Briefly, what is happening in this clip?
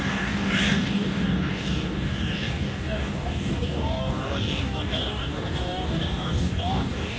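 Vintage two-stroke snowmobiles at a drag-race start: engines running.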